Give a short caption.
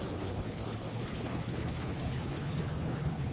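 Engines of lifted mud-bogging trucks running hard under load as they pull a stuck truck out of the mud.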